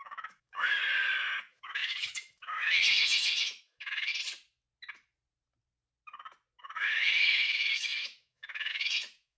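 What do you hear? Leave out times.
A run of short, high animal calls and squeals, some drawn out and rising in pitch.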